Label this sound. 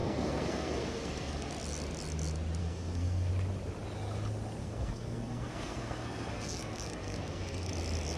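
ocean waves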